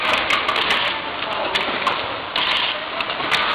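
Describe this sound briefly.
Automatic oil-bottling line running: a steady mechanical din with frequent clicks and clatter from plastic bottles on the conveyor and the filling and capping machines.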